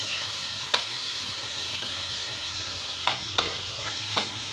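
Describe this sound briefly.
Fafda (gram-flour strips) sizzling steadily as they deep-fry in hot oil. A metal slotted spoon turning them knocks the pan with about six sharp clinks.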